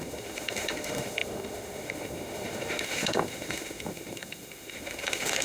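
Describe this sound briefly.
Mountain bike rolling fast down a dirt singletrack: steady rushing noise from the tyres and riding, with sharp rattling clacks from the bike over bumps.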